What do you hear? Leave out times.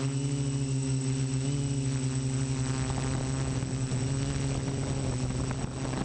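Quadcopter's electric motors and propellers buzzing steadily, heard from the camera riding on the craft, with a thin high whine above.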